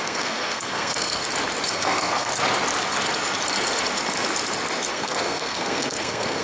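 A reining horse's hooves on soft sand arena footing: muffled, irregular clip-clop as it moves at a slow gait under saddle, over a steady background hiss.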